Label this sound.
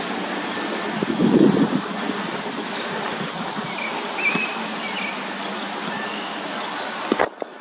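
cricket bat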